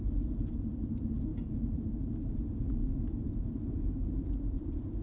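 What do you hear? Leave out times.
Road and engine noise heard inside a moving car.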